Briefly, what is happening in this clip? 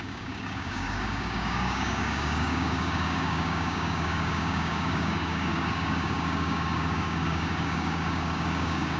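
Heavy diesel earthmoving machinery running loudly.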